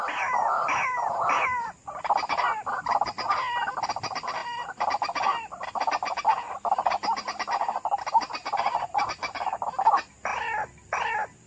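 White-breasted waterhens calling: a string of falling calls about three a second, then a long fast run of short clucking notes, ending with two longer calls near the end.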